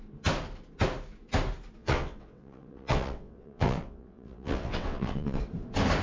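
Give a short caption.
A hammer striking repeatedly.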